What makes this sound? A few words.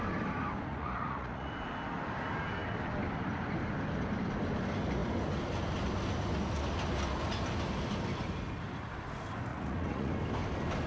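roller coaster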